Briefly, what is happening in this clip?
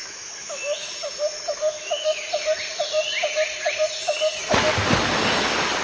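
Garden ambience with several birds calling: rows of short repeated chirps and quick falling whistles.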